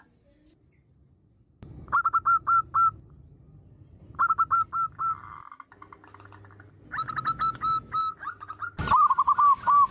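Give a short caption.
Female zebra dove (perkutut) calling: runs of quick, short cooing notes repeated in series, broken by brief pauses, with a longer quiet gap early on.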